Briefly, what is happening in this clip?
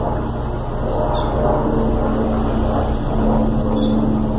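A bird chirping in about four short, high calls that sweep in pitch, over a low steady hum.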